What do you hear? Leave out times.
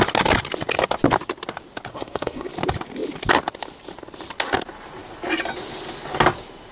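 Irregular clicks, taps and short scrapes of a screwdriver and metal fuel-pump parts knocking against a stainless steel tray as a Honda RC45's in-tank fuel pump assembly is taken apart to remove its fuel filter.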